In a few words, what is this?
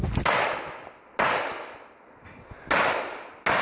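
pistol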